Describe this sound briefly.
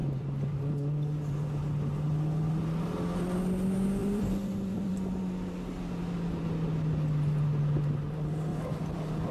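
Inside the cabin of a 1993 Toyota MR2 turbo, its 3S-GTE 2.0-litre turbocharged four-cylinder running steadily under light load, the engine note dipping and rising gently with speed through the bends, over road and tyre noise.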